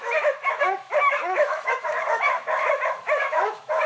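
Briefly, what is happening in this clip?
Catahoula cow dogs barking rapidly and almost without pause while working a wild bull.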